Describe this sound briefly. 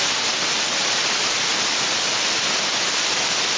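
Mountain waterfall: a steady, unbroken rush of falling water, strongest in the high range.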